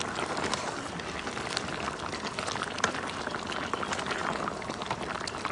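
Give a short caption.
A metal pot of vegetable soup bubbling as a ladle stirs through it, with many small clicks of the ladle in the pot.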